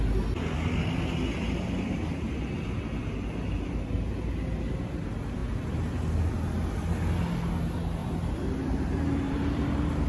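Steady outdoor engine rumble with a hiss and a few slowly wandering low hums, the mix of a distant aircraft overhead and city traffic.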